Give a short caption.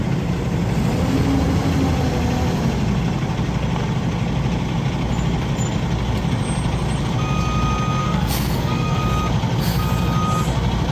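Semi-truck diesel engine running steadily.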